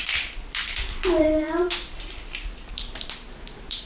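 Neon glow-stick bracelets being bent by hand, their inner glass vials cracking in an irregular run of sharp snaps and crackles, like knuckles cracking; breaking the vials is what sets them glowing.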